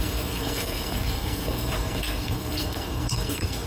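A metal spoon clinking lightly against a ceramic soup bowl while scooping soup. There are a few scattered clinks, and the sharpest comes about three seconds in.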